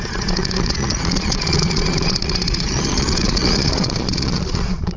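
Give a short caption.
Traxxas 1/16 Summit RC truck driving through long grass, heard close from a camera mounted on the truck.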